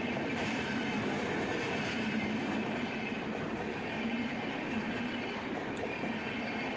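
Pawan Express passenger coaches passing at speed a few metres away: a steady, loud rush and rumble of wheels running on the rails.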